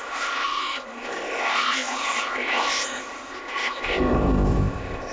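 Several snocross racing snowmobiles' two-stroke engines revving, their pitch rising and falling over one another, with a loud, deep rush about four seconds in.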